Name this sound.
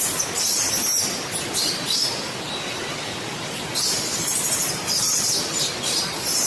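bird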